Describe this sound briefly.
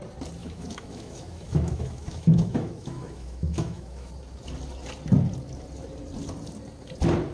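Water running and splashing in a sink, as when cut fish is rinsed, with irregular thuds and knocks against the sink or board.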